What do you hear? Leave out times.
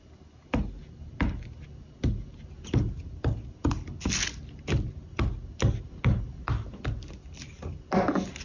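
Tissue paper rustling and crinkling as it is handled and smoothed.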